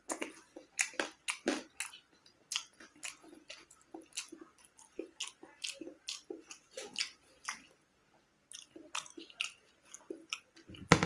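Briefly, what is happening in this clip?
Close-miked mouth sounds of a person chewing boiled egg and rice: a steady run of wet smacks and clicks.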